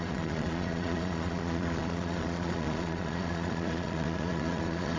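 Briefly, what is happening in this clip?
Helicopter in steady flight: a low rotor rumble under a constant engine whine, unchanging throughout.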